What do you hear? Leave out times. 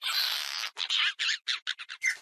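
A string of made-up Compsognathus dinosaur calls: short squeaks, chirps and hissing screeches, each cut off by a brief silence.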